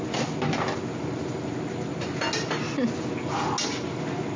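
A metal utensil knocking and scraping against a steel wok while stirring noodles: a handful of sharp clinks, the sharpest near three and a half seconds in, over a steady low hum.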